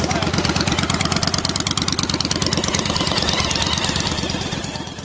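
Motorcycle engines running at low speed as the bikes ride slowly past, a steady rapid pulsing that fades out near the end.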